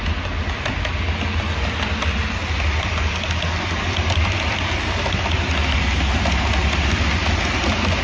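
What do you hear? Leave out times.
Hornby OO gauge APT model train running along the track: a steady low motor hum with wheel-on-rail hiss and scattered faint clicks.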